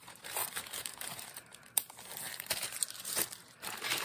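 Plastic zip-top bags crinkling and rustling as hands handle them in a packed shipping box, with a sharp click about two seconds in.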